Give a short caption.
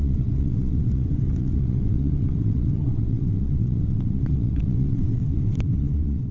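Boeing 737-800 cabin noise: a steady, loud low rumble of engines and airflow.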